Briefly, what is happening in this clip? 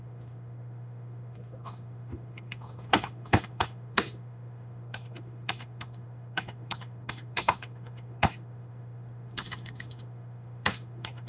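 Computer keyboard typing in irregular runs of sharp key clicks, with a steady low hum underneath.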